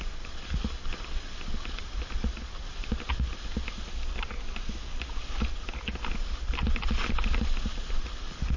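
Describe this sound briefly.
Skis carving turns through soft, chopped-up spring slush.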